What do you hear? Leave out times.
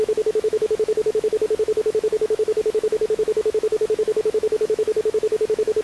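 Isochronic tone: a single pure tone of about 432 Hz pulsing on and off rapidly and evenly, with no other sound behind it.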